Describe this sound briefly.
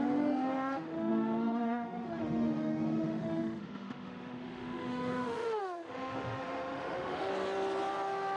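BMW M1 Procar's 3.5-litre M88 straight-six racing engine driven hard, its pitch climbing again and again as it pulls through the gears, breaking at each shift and dropping sharply on lifts and downshifts.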